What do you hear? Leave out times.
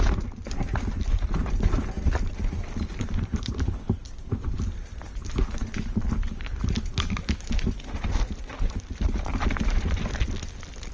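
Santa Cruz Blur cross-country mountain bike descending a rocky trail: tyres knocking and crunching over rocks and loose stones, the bike rattling, over a steady low rumble of bumps and wind on the body-mounted camera.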